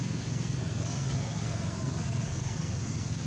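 Steady low background rumble with a faint hiss above it, holding at an even level.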